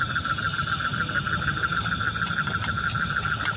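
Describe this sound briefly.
Night chorus of insects and frogs.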